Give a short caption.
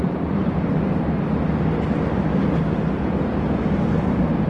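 Boeing Jetfoil 929-100's gas turbines running as the foilborne hydrofoil passes at speed: a steady rush and drone.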